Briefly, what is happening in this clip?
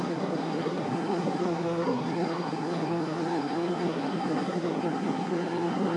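R46 subway train standing in the station, its onboard equipment giving a steady hum and whir with several constant tones.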